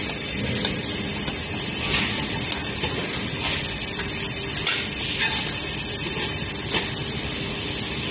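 Steady hiss of factory noise, with a few sharp metallic clicks and knocks as a steel pipe is set into a welding fixture and its toggle clamps are worked.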